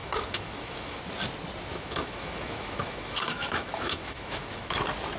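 Irregular light clicks and knocks, a dozen or so, with a small cluster of them about three to three and a half seconds in, over a steady background hiss.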